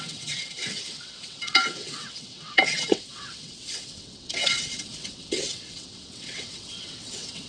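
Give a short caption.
Chicken pieces frying in masala in a wide metal pan over a wood fire, sizzling steadily, while a wooden spatula stirs and scrapes the pan.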